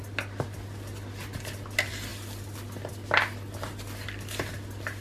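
Hands kneading and squeezing stiff chocolate cookie dough with chunks of chocolate in a bowl, with a few soft knocks against the bowl. A steady low hum runs underneath.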